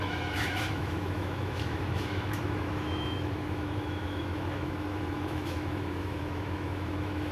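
A steady low mechanical hum with a few light, sharp clinks, like tools touching metal.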